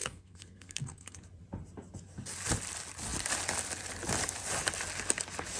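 Packaging crinkling as a graded card slab is taken out of it: a few light clicks and rustles, then steady crinkling from about halfway through.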